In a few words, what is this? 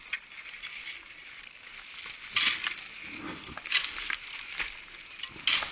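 footsteps in snow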